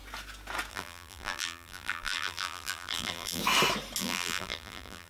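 A bicycle tyre being worked by hand on a spoked wheel's rim, its inner tube pulled out: scattered clicks and knocks of the rim and tyre. About three seconds in comes a longer scraping rub of rubber against the rim.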